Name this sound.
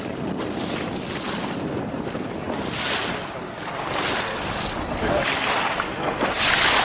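waves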